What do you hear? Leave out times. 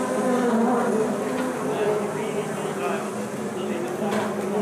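Street crowd ambience: many people talking at once, an overlapping murmur of voices with no single clear speaker.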